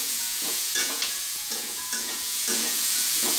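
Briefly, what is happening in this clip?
Chopped onion, capsicum and tomato sizzling in hot oil in an aluminium kadai while a metal spatula stirs them, with frequent clicks and scrapes of the spatula against the pan.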